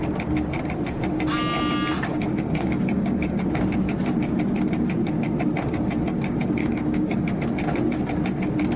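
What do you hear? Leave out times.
Diesel engine of a local train, heard from the driver's cab, running steadily as the train rolls along the track.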